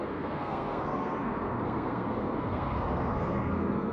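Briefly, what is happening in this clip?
Street traffic noise.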